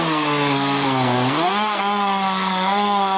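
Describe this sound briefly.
Stihl two-stroke chainsaw idling.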